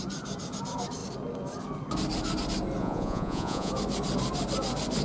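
Cloth rag rubbed briskly back and forth over a wooden saw handle, working a wax finish into the wood: soft, quick, even strokes about five a second, with two short pauses in the first half.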